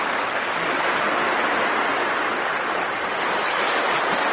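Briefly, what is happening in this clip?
Small sea waves washing in on a rocky, tidal shore.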